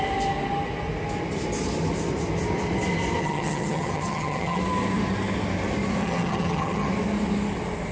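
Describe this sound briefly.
Class 379 Electrostar electric multiple unit running past along the platform: a steady rumble of wheels on rail under a traction-motor whine that climbs slowly in pitch as the train gathers speed.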